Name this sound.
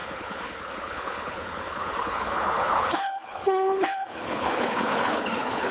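train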